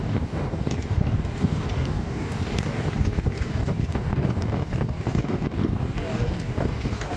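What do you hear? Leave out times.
Steady, loud wind noise buffeting the camera microphone on a road bike ridden at around 30 km/h.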